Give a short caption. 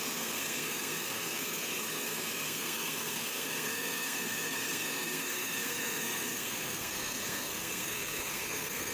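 Atezr diode laser engraver running a cutting job on plywood: a steady, even hiss of moving air from the machine.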